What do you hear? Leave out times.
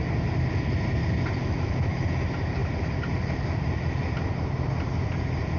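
Steady low rumble and hiss of locomotives standing idle: DR Class 52 'Kriegslok' steam locomotive 56548 in steam.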